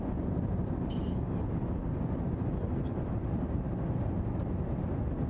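Steady low rumble of an Airbus A350-1000 airliner cabin in flight: engine and airflow noise. A brief faint crackle comes about a second in.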